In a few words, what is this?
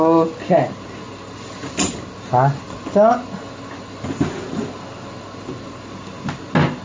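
washing machine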